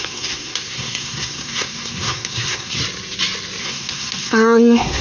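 Butter-and-flour roux sizzling in a saucepan as it cooks into a paste, stirred with a silicone spatula, with small crackles all through. Near the end a short hummed voice sound is the loudest thing.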